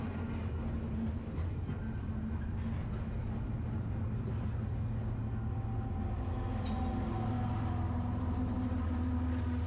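Double-stack intermodal train rolling past at about 15 mph, its container well cars clattering over the rails, with the steady rumble of a diesel locomotive that grows louder from about halfway through as the locomotive comes by. A single sharp click a little after halfway.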